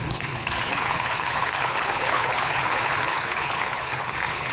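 Audience applauding, building up in the first second and dying down near the end.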